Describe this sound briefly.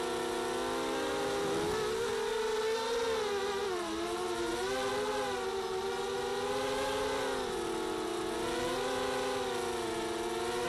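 Brushless motors and propellers of a 230 mm FPV racing mini quadcopter, heard from its onboard camera: a loud, steady whine whose pitch keeps rising and falling as the throttle changes.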